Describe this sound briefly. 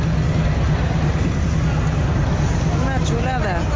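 Harley-Davidson V-twin engine running with a steady low rumble at low revs as the bike is ridden slowly.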